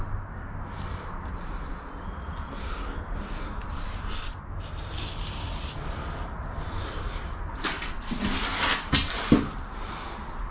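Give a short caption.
A gloved finger rubbing along a silicone-filled wall-to-floor joint, smoothing the bead of bond-breaker silicone into a curve: scattered soft scuffs and swishes over a low steady hum.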